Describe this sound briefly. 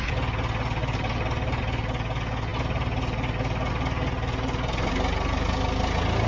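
Dresser TD-9H crawler dozer's diesel engine running after about seven years standing unused, starting abruptly and holding steady.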